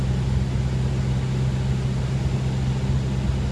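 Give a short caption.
Cabin drone of a 1998 Cessna 172R in flight: its four-cylinder Lycoming engine and propeller running at a steady, unchanging pitch, heard from inside the cabin.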